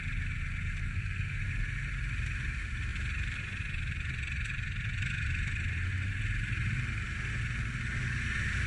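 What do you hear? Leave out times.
Can-Am ATV engine running steadily at slow trail speed.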